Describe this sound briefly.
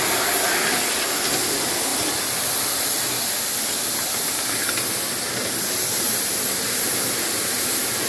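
5-inch gauge live-steam model of a BR Britannia locomotive running along a miniature railway track, with a steady hiss of steam and the running noise of the train.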